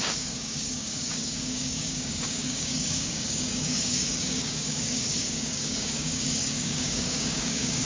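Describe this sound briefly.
Gravity-feed paint spray gun hissing as compressed air atomises paint. It sprays in long passes.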